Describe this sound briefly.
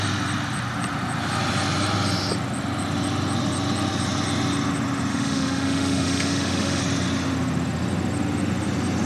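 Combine harvester and grain-cart tractor engines running steadily while shelling corn, a low drone that grows louder as the machines come closer.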